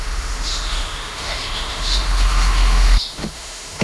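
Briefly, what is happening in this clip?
Outdoor background noise.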